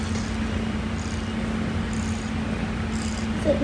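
Kitten purring softly as she settles into a fuzzy blanket, with a few faint rustles of the fabric.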